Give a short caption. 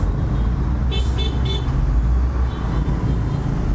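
Riding a Honda automatic scooter slowly through congested city traffic, heard from a helmet-mounted action camera: a steady, loud low rumble of engine and road noise. Other vehicles give several short horn toots.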